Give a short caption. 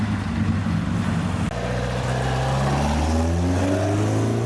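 Several cars driving away one after another, heard in short clips that change abruptly: each engine accelerates past, its pitch rising and falling through revs and gear changes.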